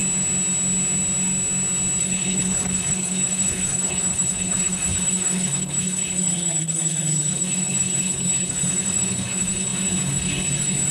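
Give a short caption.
Quadcopter drone's electric motors and propellers whining steadily, heard loud from on board the drone.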